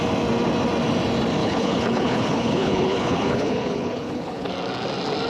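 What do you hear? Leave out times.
Electric dirt bike with a QS138 mid-drive hub motor being ridden: a motor whine that rises and falls with the throttle, over steady wind noise.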